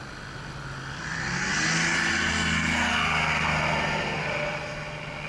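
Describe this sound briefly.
Engine and propeller of an ultralight weight-shift trike flying past.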